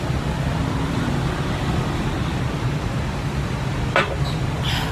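Steady low hum of distant city traffic, with one sharp click a little before the end.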